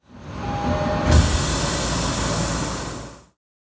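Running noise inside a Tokyo Metro subway car: a steady low rumble with hiss and one thump about one and a half seconds in. It fades in just after the start and fades out shortly before the end.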